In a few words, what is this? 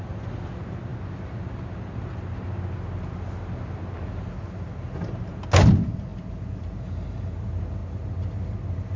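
sliding door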